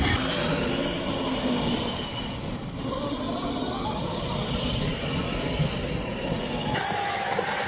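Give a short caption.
Electric 1/8-scale RC cars driving hard on loose dirt, their brushless motors and drivetrains whining and rising in pitch as they accelerate.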